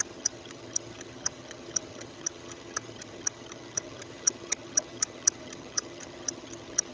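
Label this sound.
clock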